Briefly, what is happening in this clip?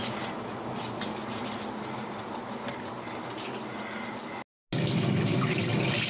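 Water running from a bathroom tap into a sink as a child's hands are washed under it.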